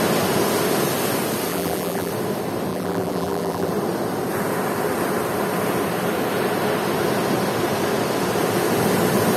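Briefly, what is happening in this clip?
Ocean surf breaking on a sandy beach.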